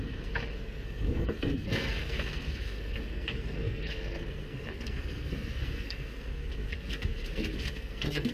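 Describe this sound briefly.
Steady low rumble of a fishing boat's engine and the sea, with sea spray and splashing water hitting the hull and scattered sharp knocks.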